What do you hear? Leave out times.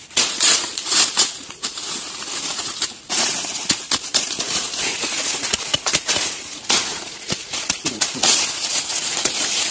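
Dry leaves and undergrowth rustling and crackling, with irregular sharp snaps and knocks, as someone moves through the leaf litter and works at the ground with a machete.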